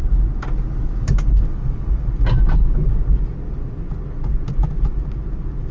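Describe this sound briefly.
Low, steady road and tyre rumble inside the cabin of a Toyota Tercel converted to 72-volt battery-electric drive, with no engine running. A few brief knocks come through.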